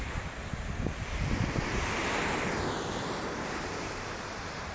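Small waves breaking on a shingle beach, one wash swelling to its loudest about two seconds in and then easing as it runs over the pebbles, with wind buffeting the microphone.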